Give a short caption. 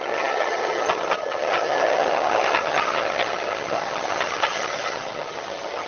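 Passenger coaches of a steam-hauled train rolling past, their wheels clattering over the rail joints in a quick run of clicks.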